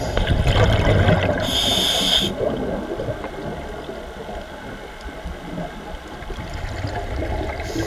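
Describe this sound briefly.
Scuba diver breathing through a regulator: short hissing inhalations and about four rounds of exhaled bubbles rumbling, heard through the camera's underwater housing over a steady underwater hiss.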